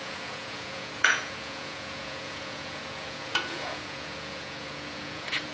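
Spatula stirring yogurt into onion masala in a nonstick frying pan, knocking against the pan three times, sharpest about a second in, over a steady low hiss.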